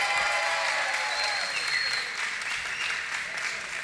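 Audience applauding, easing off near the end.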